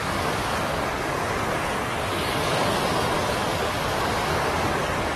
濱海林蔭大道, 新屋區, Taoyuan City - High tide time
High tide time, Late night beach, Sound of the waves, Zoom H2n MS+XY